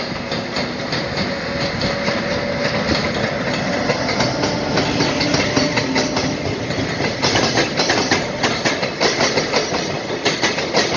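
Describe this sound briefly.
A freight train passing.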